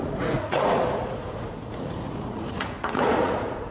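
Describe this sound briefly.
Skateboard boardslide on a concrete ledge: a sharp pop.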